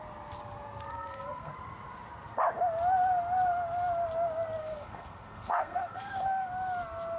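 A miniature schnauzer howling, set off by a passing ambulance's siren. There are three long howls: the first trails off about one and a half seconds in, and the next two begin with a sharp yelp about two and a half and five and a half seconds in. Each lasts about two and a half seconds, and the last one drops in pitch as it ends.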